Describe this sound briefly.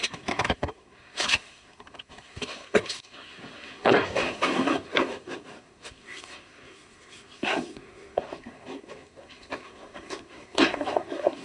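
Small wooden guitar-body blocks being handled and set down on a wooden workboard: scattered light knocks and rubs with quiet gaps between.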